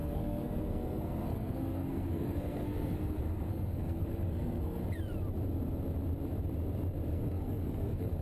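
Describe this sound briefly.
Twin-turbo flat-six of a 1988 RUF CTR 'Yellow Bird' heard from inside the cabin, running hard on a race track. The pitch climbs through the gears and drops back at each upshift.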